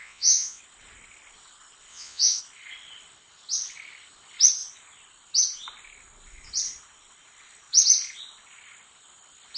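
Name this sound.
bird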